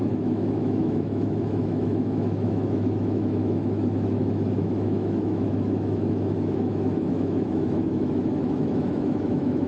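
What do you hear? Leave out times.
Diesel engine of a SANY STC800S 80-tonne mobile crane, heard from inside the cab, pulling the crane away under load on a hill start.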